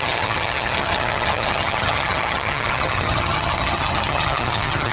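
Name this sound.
truck engine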